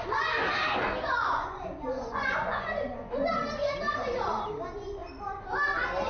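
Several children talking at once, an overlapping classroom chatter of young voices, with one voice briefly louder near the end.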